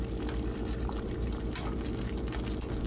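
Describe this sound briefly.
Fried pompano simmering in a tomato-and-onion sauce in a pan: steady bubbling and frying over a constant low hum.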